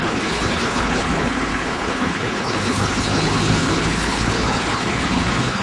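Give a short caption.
Street traffic: a steady wash of cars driving past.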